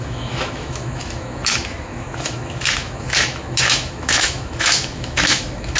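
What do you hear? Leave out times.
Handheld dual salt-and-pepper grinder grinding peppercorns.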